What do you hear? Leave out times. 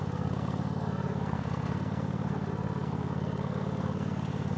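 Scattered clicks and knocks from hive work.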